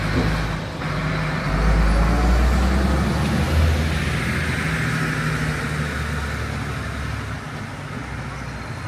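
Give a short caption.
Road traffic: a heavy motor vehicle's engine passing.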